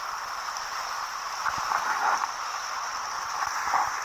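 Steady rush of water churned up by a boat moving at speed across a lake, with a few brighter splashes about two seconds in.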